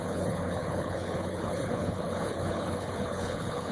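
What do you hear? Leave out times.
Caterpillar crawler dozer's diesel engine running steadily as the dozer pulls a drainage tile plow through the ground.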